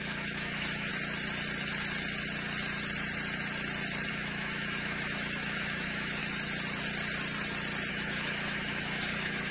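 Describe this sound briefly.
Pressure washer running steadily, its motor humming under the hiss of the water jet blasting the concrete paving.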